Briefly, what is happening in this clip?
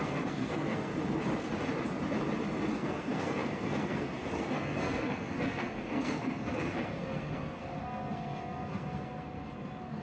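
KRL Commuter Line electric commuter train running past at speed, with a dense rushing clatter of wheels on the rails.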